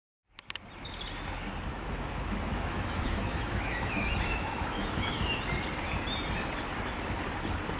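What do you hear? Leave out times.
Birds singing over a brook: series of short, high, falling notes in repeated phrases, over a steady rush of flowing water and low wind rumble on the microphone.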